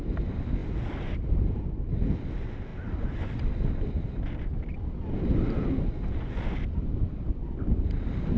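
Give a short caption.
Rushing airflow buffeting a selfie-stick camera's microphone in paragliding flight: a loud, rumbling wind noise that surges and eases in gusts.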